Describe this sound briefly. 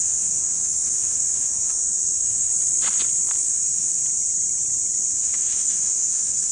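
Steady high-pitched chorus of insects buzzing without a break, with a few faint clicks now and then.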